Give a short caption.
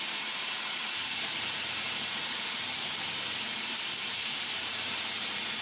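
Wall saw running steadily, its blade cutting through the wall, a loud, even, hissing machine noise.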